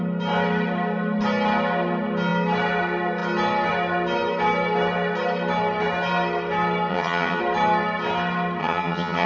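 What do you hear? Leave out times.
Church bells pealing: several bells of different pitches strike in quick succession, their ringing overlapping in a continuous peal.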